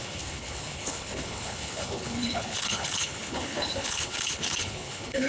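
Camera shutter clicks, five in all: a pair about two and a half seconds in and a quick run of three a second later. Under them runs the steady hiss of water falling from a garden waterfall.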